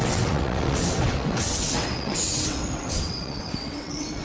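An R62A subway train slowing to a stop at the platform: rumbling wheels fade as it slows, with two short air hisses about two seconds in, then a thin, high brake squeal near the end.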